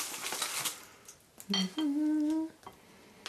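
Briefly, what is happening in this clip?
Kitchen clatter while plating food.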